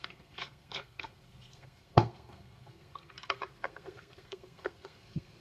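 Small plastic clicks and taps as a fuel bottle is taken from the filler neck and the fuel cap is fitted and screwed onto a Husqvarna 372XP chainsaw's tank, with one louder knock a little under two and a half seconds in.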